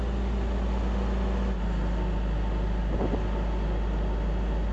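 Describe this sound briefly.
Diesel engine of a towable site air compressor starting up and settling into a steady run.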